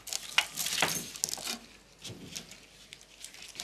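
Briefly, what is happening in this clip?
Irregular rustling and scraping of 3D-printer wiring and braided cable sleeving being pulled and handled by gloved hands.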